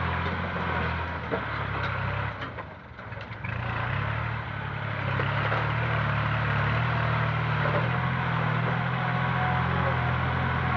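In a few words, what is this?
tractor engine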